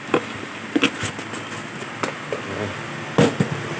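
Handling noise from a fishing reel's box and paper manual: a scattered series of light knocks and clicks, the loudest about three and a half seconds in, over a steady low hum.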